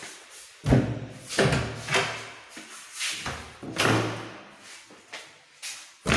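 Doors being pushed open and swinging shut, a series of about six thuds and knocks, each dying away after a moment.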